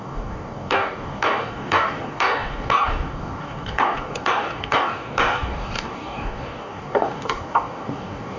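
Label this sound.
mallet and hatchet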